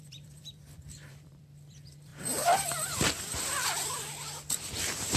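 Tent door zipper being pulled along its track, starting about two seconds in, with two sharp knocks as the tent is handled.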